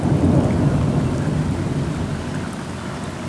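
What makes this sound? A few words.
thunderstorm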